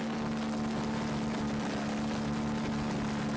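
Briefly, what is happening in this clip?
Hangar 9 Edge 540 RC plane's engine and propeller running, heard from on board the plane.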